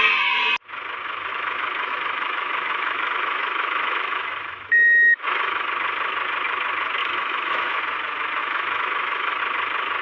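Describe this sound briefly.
Battery-powered toy tractor running, a steady buzzing engine-like noise.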